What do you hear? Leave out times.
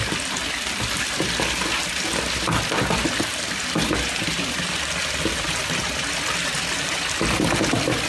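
Scattered scratches and knocks of a kitten pawing and clawing at a cardboard box.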